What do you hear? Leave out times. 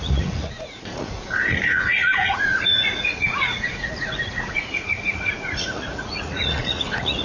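Several wild birds calling in short chirps and trills over a steady background hiss.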